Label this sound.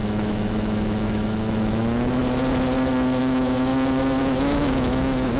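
drone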